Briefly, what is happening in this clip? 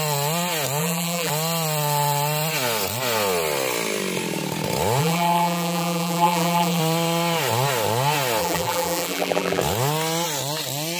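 Stihl two-stroke chainsaw cutting through a tree trunk, its engine pitch repeatedly rising and dropping back as the throttle is worked and the chain loads in the wood.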